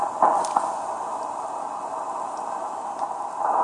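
Shortwave receiver hiss on the 40-metre amateur band in lower sideband: steady, narrow, muffled band noise from an empty frequency, with a short crackle about half a second in. Near the end a distant station's voice begins to come through the receiver.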